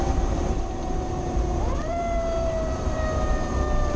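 Federal Q mechanical siren slowly winding down in pitch, spun back up once about two seconds in, then coasting down again. This plays over the steady rumble of the fire engine's motor and road noise inside the cab.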